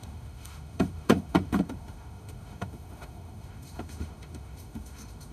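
Baby goat's hooves knocking on a hollow plastic playhouse and slide: a quick run of four knocks about half a second in, then a few lighter ones.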